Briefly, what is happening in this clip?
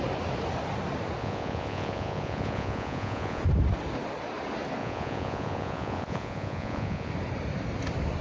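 Steady rush of a mountain stream's white water.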